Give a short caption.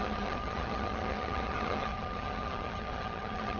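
Heavy diesel engine of a Cat D7 bulldozer running steadily with a constant whine over a low rumble.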